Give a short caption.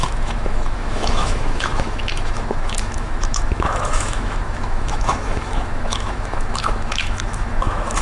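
Close-miked eating of a thick-filled macaron (ttungkaron): bites into the macaron and steady chewing, with many small, irregular crisp crunches and clicks throughout.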